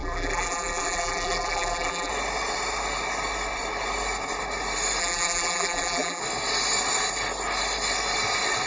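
Gas torch flame hissing steadily while it heats a copper refrigerator tube joint for brazing.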